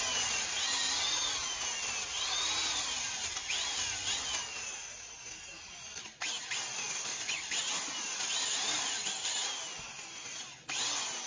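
Power tool cutting metal: a steady, hissing cutting noise with repeated short rising-and-falling squeals, broken by two brief clicks and growing quieter near the end.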